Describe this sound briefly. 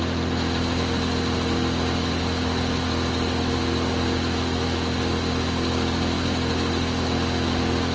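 Steady low electrical hum with several fixed higher tones over it, unchanging throughout.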